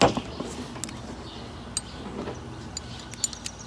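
A sharp metal click about a quarter second in, followed by a few faint scattered ticks, from a ratchet and 10 mm socket and the bolts and nylon lock nuts being handled.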